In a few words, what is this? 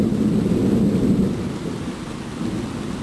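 thunder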